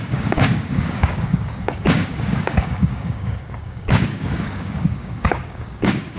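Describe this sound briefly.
Aerial firework shells bursting in rapid succession, close up.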